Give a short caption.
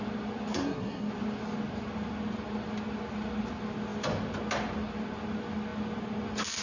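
Welder tacking a sheet-steel patch panel into a car's rusted floor pan.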